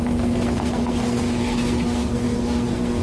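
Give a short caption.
A steady low hum, with crinkling and rustling as a dry paper towel is wadded up and pushed into a clear plastic cup.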